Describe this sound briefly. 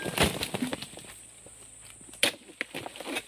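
Irregular sharp cracks and chops of an oil palm harvester's long-poled sickle cutting through palm fronds and bunch stalks.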